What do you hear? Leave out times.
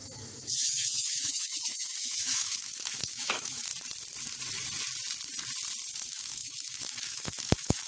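Half a cup of water poured into hot ghee with fried garlic and red chilli in a frying pan.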